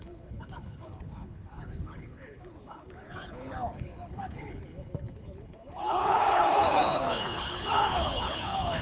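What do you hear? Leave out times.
Football match commentary: a voice calls the play.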